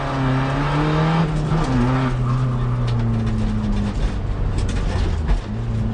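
Seat Ibiza TDI rally car's turbodiesel engine running hard, heard from inside the cabin, its note stepping down about one and a half seconds in and dipping again around four and a half to five and a half seconds in.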